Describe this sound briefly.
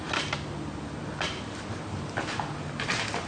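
Hand tools tightening the guide bolts of a Volkswagen Passat B6's front brake caliper.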